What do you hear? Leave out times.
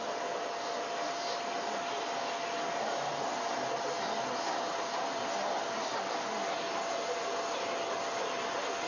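Vacuum cleaner running steadily: an even rush of air with a steady motor whine.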